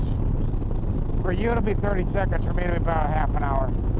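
Harley-Davidson Sport Glide V-twin running at steady highway cruising speed, with constant engine and wind noise. From about one and a half seconds in until near the end, a voice talks over it.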